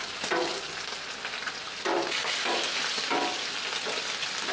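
Bacon sizzling and crackling on the steel top of a Blackstone flat-top griddle on low heat, a steady spitting hiss. Several short clicks and scrapes come from metal tongs as the strips are moved across the griddle, about half a second in, twice around two seconds, again after three seconds and near the end.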